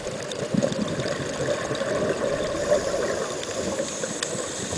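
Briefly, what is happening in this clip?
Underwater water noise picked up by a camera filming on a coral reef: a steady gurgling, crackling wash, with short higher hissing spells now and then.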